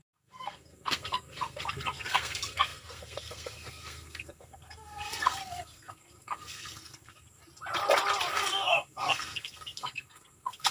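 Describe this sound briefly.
Chickens clucking and calling on and off.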